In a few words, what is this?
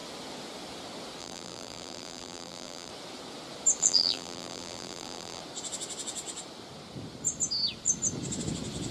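wind and birds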